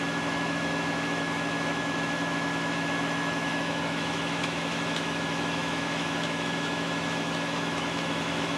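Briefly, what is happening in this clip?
Wet/dry shop vacuum motor running steadily to power a bee vacuum, drawing live honeybees up a hose into a collection box. It is a constant motor drone with a steady whine.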